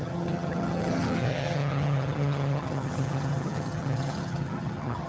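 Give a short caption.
A motor vehicle accelerating past.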